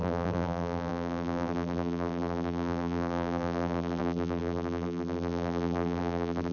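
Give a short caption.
Helicopter rotor and engine noise heard from aboard the aircraft.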